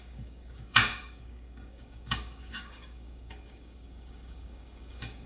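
Kitchen knife slicing garlic cloves on a cutting board: several separate sharp knocks of the blade hitting the board, the loudest about half a second in, then a few fainter ones.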